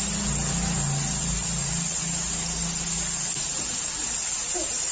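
Potato wedges frying in mustard oil in a metal kadai, giving a steady high sizzling hiss with one small crackle about three and a half seconds in.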